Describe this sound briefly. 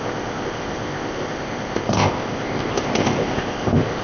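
Steady background hiss.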